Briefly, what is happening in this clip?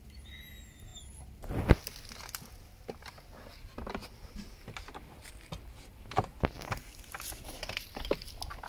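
A person climbing a telescopic aluminium ladder and getting into a rooftop tent: irregular knocks, clicks and rustling.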